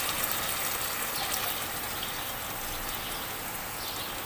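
Water poured in a steady stream into a pan of zucchini and tomato stew, stopping before the end.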